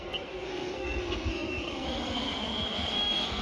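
HSD L-39 electric ducted-fan model jet flying past: a rushing fan whine whose pitch dips slightly, then steps up about one and a half seconds in, growing louder toward the end.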